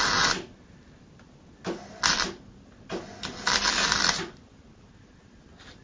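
Electric welding arc crackling in three short runs of stitch welds on a fabricated car sill panel: one just at the start, a brief one about one and a half seconds in, and a longer one past the middle.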